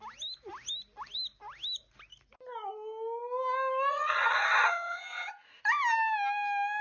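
A guinea pig squeals (wheeks) in short, high, repeated squeaks, about three a second, while being offered a strawberry. About two and a half seconds in, a Siberian husky takes over with two long howls, each rising slowly in pitch.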